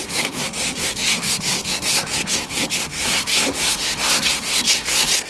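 1000-grit wet sandpaper on a hand sanding block rubbed back and forth over a painted van hood in quick, even strokes of about five a second, a rhythmic rasping hiss. It is knocking down the bigger glitter flakes that stick up through the gloss paint.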